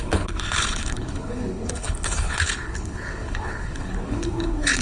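Small pink plastic ice-lolly-shaped candy case being handled and pulled open: a few sharp plastic clicks and snaps, the loudest about three-quarters of a second in, another near the middle and one near the end.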